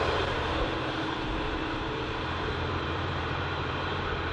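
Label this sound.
diesel locomotive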